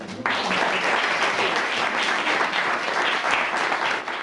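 An acoustic guitar chord dies away and, about half a second in, an audience breaks into steady applause.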